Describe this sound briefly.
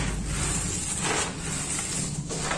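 Dry, gritty red dirt crumbled and squeezed by hand and let fall, making a quick series of crunches and sandy trickles.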